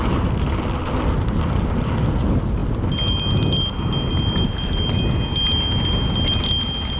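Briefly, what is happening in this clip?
Mountain bike rolling fast over a dirt trail.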